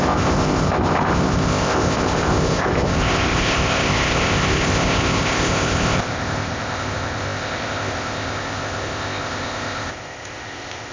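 Wind buffeting the microphone, then a steady low drone of a boat's engine, then quieter steady hum after two abrupt drops in level.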